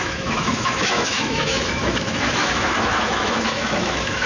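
Plastic bottles and cans rustling, crinkling and knocking together in a woven plastic bag as containers are pulled out, a run of crackly clicks over a steady noisy background.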